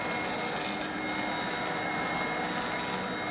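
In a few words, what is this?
vacuum cleaner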